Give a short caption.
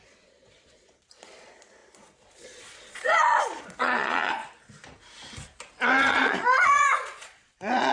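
Children's voices shouting and exclaiming in loud bursts during rough play.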